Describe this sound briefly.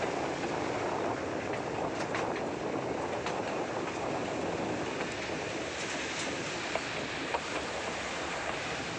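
Nilgiri Mountain Railway toy train running along its metre-gauge track, heard from on board.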